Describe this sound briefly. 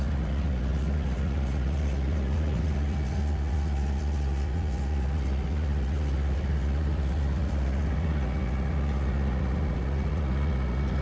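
Kioti DK45SE compact tractor's diesel engine running steadily, heard close up from the machine.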